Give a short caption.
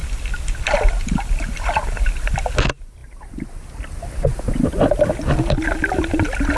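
Water sloshing and bubbling against a GoPro camera filming underwater while snorkeling, with irregular clicks and knocks.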